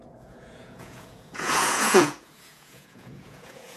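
A man blowing his nose hard into a paper towel, once, a single blast of about half a second near the middle, ending in a short falling grunt; his nose is being cleared against the burn of a super-hot chili pod.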